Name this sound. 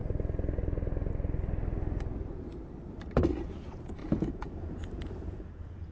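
fishing reel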